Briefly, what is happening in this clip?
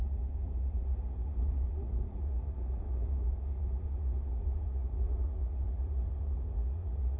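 Steady low rumble of a car cruising on a motorway, heard from inside the cabin: engine and tyre-on-road noise, even throughout with no sudden events.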